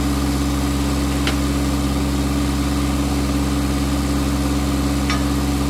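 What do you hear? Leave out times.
An engine idling steadily and evenly. A few faint, sharp metallic clinks from steel fence panels being handled on a trailer.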